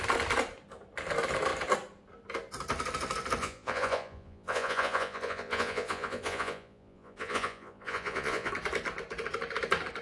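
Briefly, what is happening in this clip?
Typing on an HP 46020A keyboard with clicky third-generation Fujitsu leaf-spring switches: each keystroke gives a deep, gentle click.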